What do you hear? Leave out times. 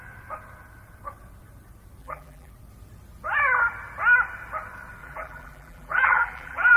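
A wild animal calling in three bouts, mostly pairs of short notes that each fall in pitch, with a few faint short ticks between the bouts.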